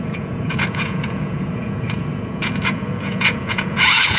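Short crackling clicks as a jumper-cable lead is touched to ground several times. About four seconds in, the ATV's electric starter motor engages with a loud whirring whine, cranking the engine over: the starter works.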